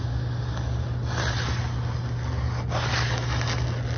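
Clear plastic film on a diamond-painting canvas rustling and rubbing as the canvas is handled, in two soft spells about a second in and about three seconds in, over a steady low hum.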